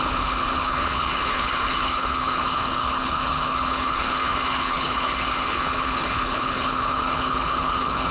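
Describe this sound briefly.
Electric heat gun running steadily: a constant rush of blown air with a low motor hum.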